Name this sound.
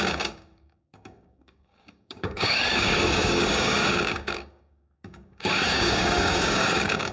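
impact wrench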